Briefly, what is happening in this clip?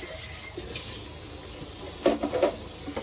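Kitchen work sounds: a few knocks of utensils.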